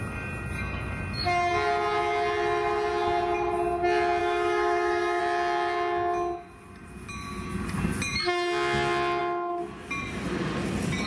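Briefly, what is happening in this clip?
Caltrain commuter train's horn sounding as the train comes into the station.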